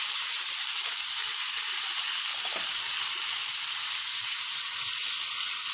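Curry leaves sizzling in hot oil in a small kadai of tadka (mustard seeds and chana dal), with a steady loud hiss, stirred with a steel spoon.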